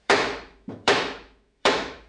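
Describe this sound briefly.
Two sledgehammers taking turns to drive a long metal rod down through clamped, stacked timbers. A few lighter knocks come first.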